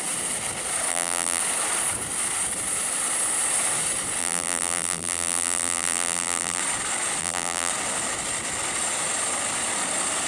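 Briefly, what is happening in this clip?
Bell 212-type helicopter's turbines and two-bladed rotor running steadily, a high turbine whine over the rotor noise.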